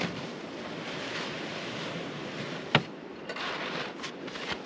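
Gusting wind rushing over open lake ice and buffeting the microphone, with one sharp knock about three seconds in, followed by footsteps crunching in snow.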